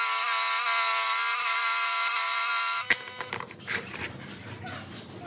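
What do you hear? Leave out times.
Scroll saw running with a steady, even buzz as it cuts a small hardwood block.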